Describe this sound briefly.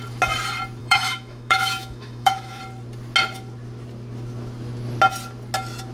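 Metal spatula clinking against a frying pan as cooked meat is scraped and knocked out into a baking dish.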